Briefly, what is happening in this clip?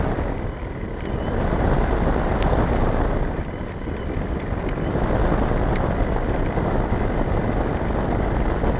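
Engine and propeller of a large RC Quaker model airplane running close to the microphone while the plane is on the ground, the sound dropping and coming back up several times as the throttle is eased and opened.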